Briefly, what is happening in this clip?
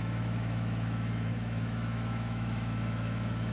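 Kubota BX23S compact tractor's three-cylinder diesel engine running steadily while its front loader pushes dirt back into a trench.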